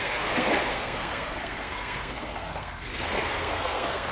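Small waves washing up onto a sandy shore, faintly, in two swells, one lasting about three seconds and a shorter one near the end.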